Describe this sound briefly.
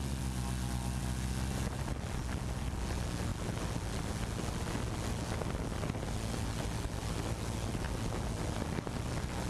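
Tarot quadcopter's electric motors and propellers whirring, heard up close from the onboard camera.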